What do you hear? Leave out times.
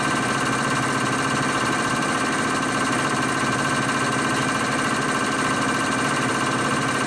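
CR926 common rail test bench running, its motor-driven high-pressure pump at 800 rpm holding 160 MPa rail pressure while a Bosch 0445120224 common rail injector fires for the full-load fuel-delivery (VLI) measurement. A loud, steady mechanical din with several steady tones.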